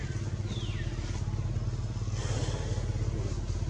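An engine running steadily with a low rumble. In the first second, two short high calls slide down in pitch.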